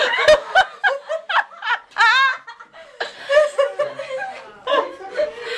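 Several people laughing in repeated bursts.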